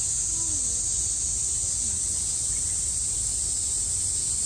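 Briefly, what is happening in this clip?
A chorus of cicadas shrilling steadily, a continuous high hiss-like drone with no breaks, over a low steady rumble.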